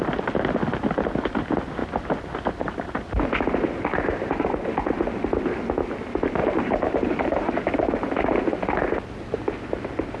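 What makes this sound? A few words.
horse hooves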